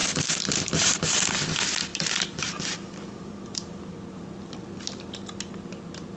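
Rustling and scraping of hands handling a flexible plastic quarter-round strip and sliding along the vinyl plank floor: a quick run of scrapes for about the first three seconds, then only a few faint ticks.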